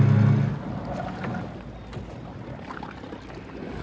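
Motorboat engine running with a steady low hum that cuts off abruptly under a second in, leaving only a quieter background with a few faint knocks.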